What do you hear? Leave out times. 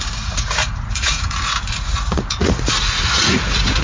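Handling clicks and knocks.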